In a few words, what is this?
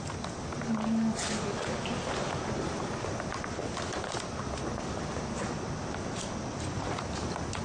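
scissors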